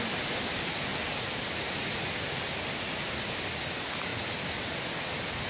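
Steady rush of water from a mountain stream and its waterfalls, an even hiss with no breaks.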